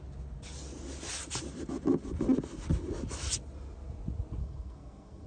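Rubbing and scraping handling noise on the phone's microphone, with a few soft knocks in the middle, starting about half a second in and stopping about three and a half seconds in.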